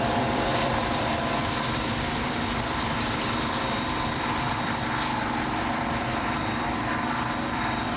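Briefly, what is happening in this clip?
Class 55 Deltic diesel locomotive D9009, with its twin Napier Deltic two-stroke engines, approaching under power: a steady engine drone that grows steadily louder as it nears.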